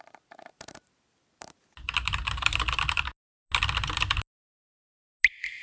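Mechanical keyboard keys being pressed: a few separate clicks, then two bursts of rapid typing about two and four seconds in. Near the end, a sharp hit followed by a short ringing tone.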